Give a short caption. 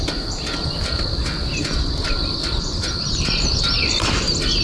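Insects trilling steadily in one high, unbroken tone.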